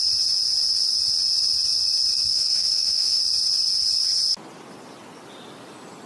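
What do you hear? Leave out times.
Several unrelated nature recordings follow one another.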